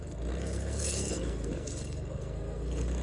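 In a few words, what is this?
scooter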